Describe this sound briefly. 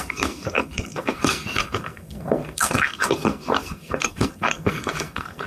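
Close-miked mouth chewing a large mouthful of soft cream and crepe cake: a dense run of wet, sticky smacks and clicks.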